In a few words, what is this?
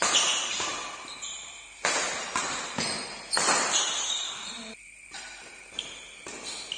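badminton racket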